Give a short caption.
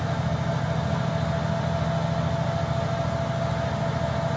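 Fendt 1050 Vario tractor's six-cylinder diesel running steadily under load while it powers a rear-mounted FAE root mulcher grinding tree stumps at a crawl, a low engine drone with a thin steady whine above it.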